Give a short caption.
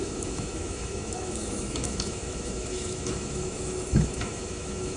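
Cooked octopus in sauce being pulled apart and handled by bare hands.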